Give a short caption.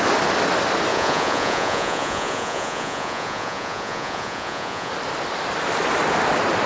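Ocean surf washing up on the beach.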